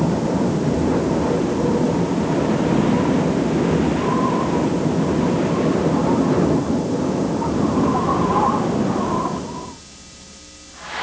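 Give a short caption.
Storm wind blowing steadily, with a faint whistle coming and going.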